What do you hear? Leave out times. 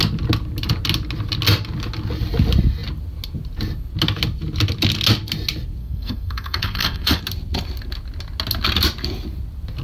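Hard plastic parts of DX Kyuranger combining robot toys being pulled off and snapped into place by hand.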